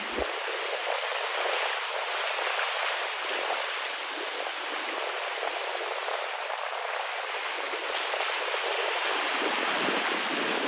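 Ocean water washing steadily, an even rushing with no distinct single waves. Wind buffets the microphone with low rumbles near the end.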